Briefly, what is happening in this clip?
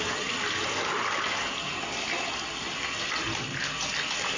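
Tap water running steadily into a sink while a microfiber mop pad is squeezed and rubbed by hand under the stream, with irregular splashes.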